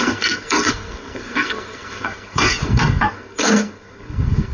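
A metal spoon clanking and scraping against a pan as cooked noodles are tossed and mixed with vegetables. The clanks are scattered, with the loudest few coming about two and a half to three and a half seconds in.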